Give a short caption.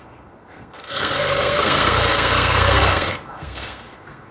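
Jack industrial single-needle lockstitch sewing machine stitching a seam through layered dress fabric in two runs.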